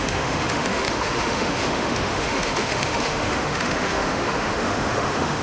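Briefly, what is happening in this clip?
Steady rushing noise.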